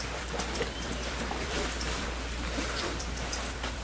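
Many faint, scattered small clicks and rustles from a group of children sliding the beads back on their rekenrek abacus boards to clear them.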